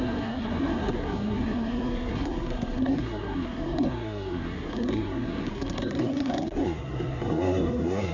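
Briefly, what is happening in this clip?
KTM 300XC two-stroke single-cylinder dirt bike engine being ridden hard, its pitch rising and falling again and again as the throttle is worked through the gears.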